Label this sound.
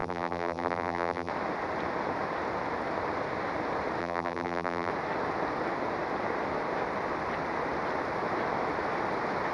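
rain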